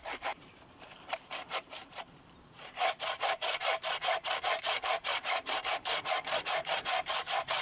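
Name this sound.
bow saw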